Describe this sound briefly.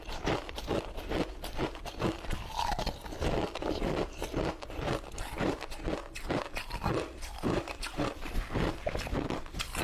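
Ice being bitten and chewed.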